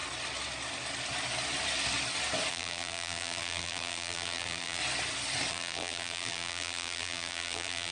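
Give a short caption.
Shredded chicken and zha cai (preserved mustard stem) stir-frying in a wok: a steady sizzle, with a spatula scraping and lightly tapping the pan now and then.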